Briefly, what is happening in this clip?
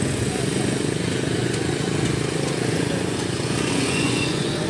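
A small vehicle engine, such as a motorcycle or auto-rickshaw, runs steadily close by, with the noise of street traffic around it.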